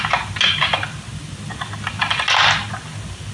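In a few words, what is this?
plastic toy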